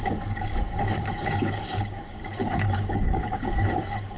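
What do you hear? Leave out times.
Water rushing and splashing along the hull of a small SCAMP sailboat under way, with irregular slaps of chop against the boat.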